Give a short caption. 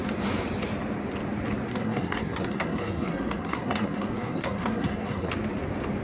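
Precision screwdriver turning a small screw into a laptop's metal bottom panel.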